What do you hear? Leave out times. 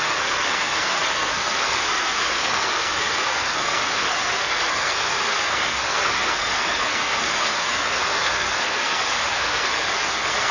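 Heavy rain falling as a constant, even hiss, mixed with the rush of a flooded stream in spate.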